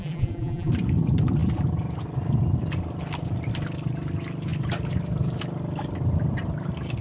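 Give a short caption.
Boat engine running steadily, a dense low rumble with some knocks and rattles over it.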